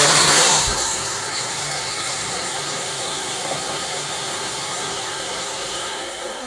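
A 160-bar pressure washer running. Its pump motor hums steadily while the high-pressure water jet hisses onto concrete. The hiss is loudest in the first second, and there is a single low thump just before the hiss settles to a steadier level.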